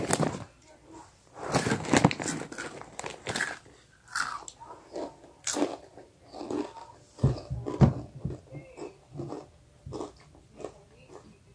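Takis rolled corn tortilla chips being bitten and chewed: a run of irregular crisp crunches.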